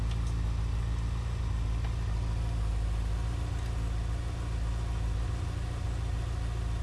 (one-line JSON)
{"title": "Rijeka, Riteh.uniri, garage, DIN", "date": "2011-05-24 20:09:00", "latitude": "45.34", "longitude": "14.43", "altitude": "77", "timezone": "CET"}